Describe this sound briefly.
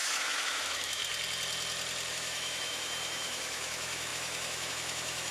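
VW/Audi 1.8L turbo four-cylinder engine starting for the first time after a cylinder head replacement.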